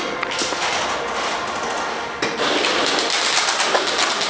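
Scattered airsoft gunfire in an indoor arena: sharp cracks and clicks of shots and BB hits over a steady background din, coming thicker in the middle.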